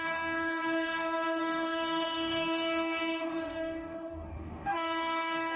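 Electric locomotive's air horn sounding one long, steady blast, then a second long blast about four and a half seconds in, over the low rumble of the approaching train.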